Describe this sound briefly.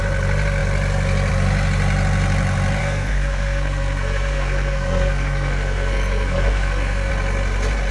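Small Komatsu bulldozer's diesel engine running steadily as it works, pushing soil.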